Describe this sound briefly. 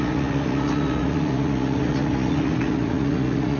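An engine idling steadily: a constant low, even hum.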